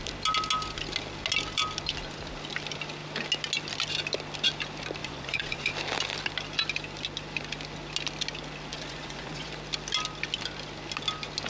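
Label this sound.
chimes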